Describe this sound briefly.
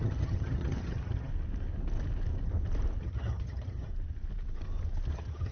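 Wind rumbling on the microphone of a helmet camera during a fast mountain-bike descent, mixed with the rattle and knocks of the full-suspension enduro bike's tyres, chain and frame over dirt, roots and rock.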